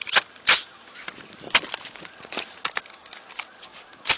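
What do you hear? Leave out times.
Sharp clacks and knocks of a patrol rifle and gear being pulled from the back of a police SUV and readied.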